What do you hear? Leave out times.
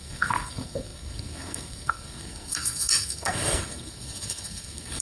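Paintbrush and paint-mixing sounds on a watercolour palette: a scatter of light clicks, taps and scrapes.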